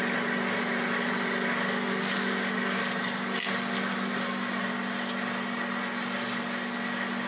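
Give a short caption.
Microwave oven running with a steady electrical hum while a dead lithium-ion battery pack burns inside.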